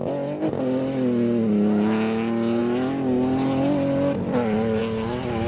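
Rally car engine revving hard on a gravel stage. Its pitch climbs and drops with throttle and gear changes, with short breaks about a second in and again past four seconds.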